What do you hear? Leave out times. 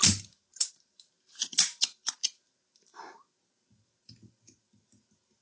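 Sharp clicks and light taps of small tools and wire leads handled while soldering a capacitor onto a radio chassis.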